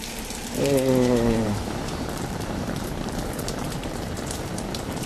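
Steady rain falling, with scattered drops ticking. About half a second in, a man's voice holds one drawn-out, slightly falling sound for about a second.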